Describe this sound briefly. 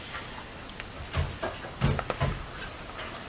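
Afterlight Box ghost-box app playing through its speakers: a steady hiss of noise broken by short chopped bursts of sound, about six of them.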